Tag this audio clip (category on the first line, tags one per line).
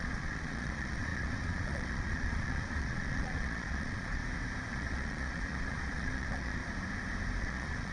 Soundscapes > Nature
field-recording
Dendrophone
sound-installation
phenological-recording
soundscape
data-to-sound
raspberry-pi
modified-soundscape
natural-soundscape
nature
artistic-intervention
alice-holt-forest
weather-data